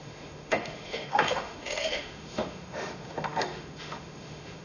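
A run of light metal clinks and knocks over about three seconds as stainless-steel espresso gear is handled on and around an espresso machine.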